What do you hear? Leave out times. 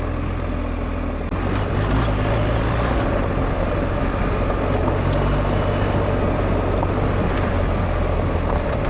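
BMW R1250 GS Adventure's 1254 cc boxer-twin engine running steadily while the bike is ridden along, under a constant rush of wind and tyre noise.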